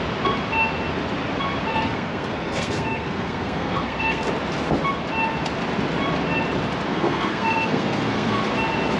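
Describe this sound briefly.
City street traffic noise.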